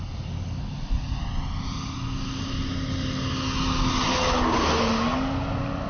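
Model Cessna 208 Grand Caravan's propeller and motor flying past. The sound builds steadily to a loud peak about four and a half seconds in, drops in pitch as the plane goes by, then fades.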